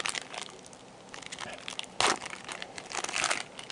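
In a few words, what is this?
foil wrapper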